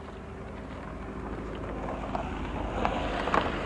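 A minibus driving past at close range, its engine and tyre noise growing louder and peaking near the end, with a couple of sharp ticks at its closest.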